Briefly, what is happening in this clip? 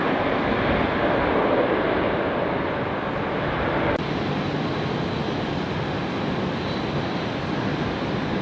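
Jet airliner engines.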